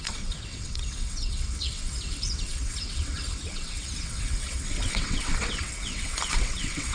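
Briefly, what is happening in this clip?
A small bird chirping in a run of short, high, falling notes, faint over a low rumble.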